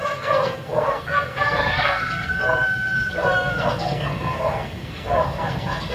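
Farm animals calling: a run of short, repeated calls, with one longer held call about two and a half seconds in.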